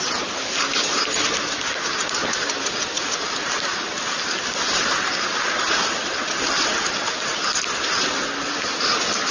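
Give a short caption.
A small knife carving a wooden spoon.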